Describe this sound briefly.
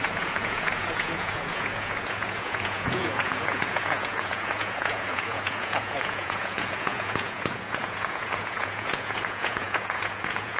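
A large hall audience applauding.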